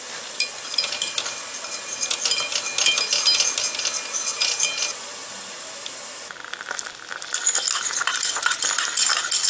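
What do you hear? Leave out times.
Small wire whisk beating liquid in a miniature ceramic saucepan, its wires clinking and scraping rapidly against the pan. It goes in two stretches with a short pause between.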